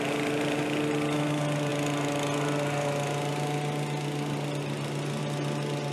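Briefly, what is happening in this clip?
Walk-behind gas lawn mower engine running steadily under load while cutting grass.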